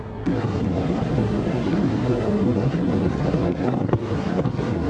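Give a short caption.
Wind rushing over a microphone on the roof rack of a moving Toyota Land Cruiser FJ80, mixed with road noise.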